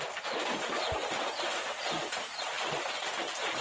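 Birds calling in short scattered notes, with small clicks, over a steady high hiss.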